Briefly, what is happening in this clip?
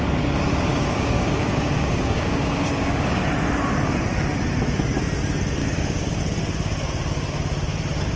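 Heavy construction machinery running: a steady engine drone with a high whine.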